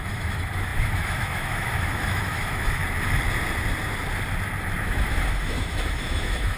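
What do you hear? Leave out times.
Snowboard sliding and carving down a groomed slope, its base and edges hissing and scraping on the snow, with wind rumbling on the camera's microphone; the scraping swells louder a few times as the board turns.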